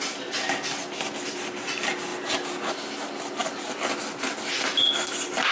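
Kitchen knife slicing down the side of a whole pineapple, the blade rasping through the tough, spiky rind in a series of short, irregular scrapes, with a sharp knock near the end.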